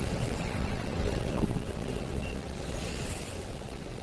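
Steady road and engine noise inside a moving car's cabin: a low, even rumble that slowly eases as the car slows down.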